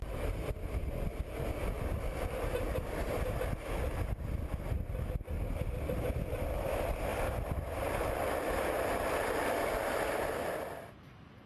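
Steady rolling noise of wheels running fast over asphalt, with wind rumbling on the microphone, cutting off sharply near the end.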